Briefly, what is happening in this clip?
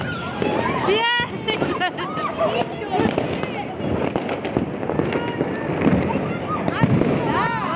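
Fireworks and firecrackers banging and crackling across the city, one after another, over a steady haze of noise. Voices shout and whoop in rising-and-falling calls throughout.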